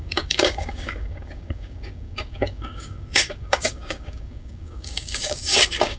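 Plastic blister bubble being pried and peeled off an action figure's glued cardboard backing card: scattered sharp clicks and crackles, then a stretch of tearing and crinkling about five seconds in.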